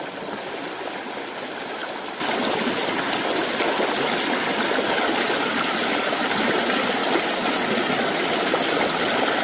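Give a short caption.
A shallow stream running fast over rocks: a steady rush and splash of water.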